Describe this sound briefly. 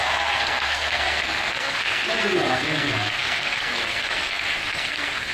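Theatre audience applauding and cheering, heard on an amateur audience tape.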